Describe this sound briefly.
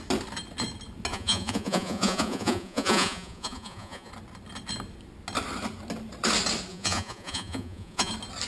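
Clutch discs and steel plates clinking as they are stacked one by one into the forward clutch drum of a Toyota A340 automatic transmission. A string of light metal clinks.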